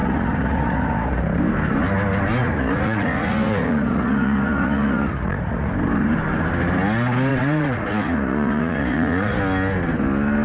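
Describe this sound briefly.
TM 250 dirt bike engine heard onboard, revving up and down as the bike is ridden along a trail. Its pitch climbs and falls sharply several times.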